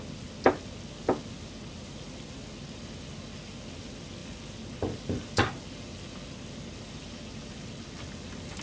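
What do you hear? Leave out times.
Knife chopping on a cutting board.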